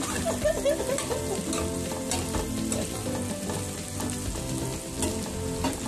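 Sliced potatoes, carrots and bell peppers frying in a non-stick pan with a steady sizzle, stirred with a metal spoon that clicks and scrapes against the pan now and then.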